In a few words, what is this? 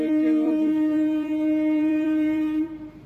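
train horn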